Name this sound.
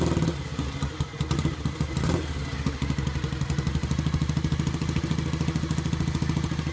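motorcycle engine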